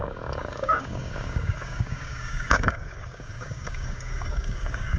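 Underwater sound picked up by a camera in a waterproof housing: a low, muffled rumble with scattered clicks, one sharper click near the middle.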